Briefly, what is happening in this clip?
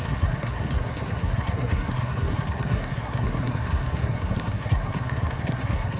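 Motorbike engine running steadily, its pitch holding even with no clear revving up or down.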